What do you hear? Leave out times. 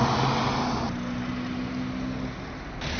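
Street traffic with an electric tram rolling past.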